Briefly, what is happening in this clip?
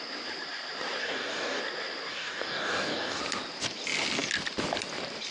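Steady low wash of river water and outdoor air, with a handful of sharp, short clicks and knocks from handling a spinning rod and reel while casting and retrieving a lure.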